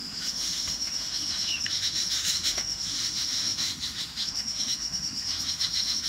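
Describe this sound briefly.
Insects chirring in a steady, high-pitched pulsing trill that breaks off briefly a few times, with a couple of short rising chirps over it.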